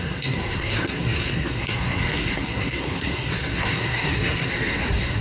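Baby monkeys chewing and biting into pieces of soft red fruit: faint, irregular small wet clicks and smacks.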